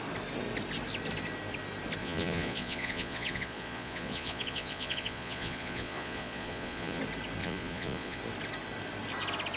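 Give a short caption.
Ruby-throated hummingbirds squeaking and chipping around nectar feeders.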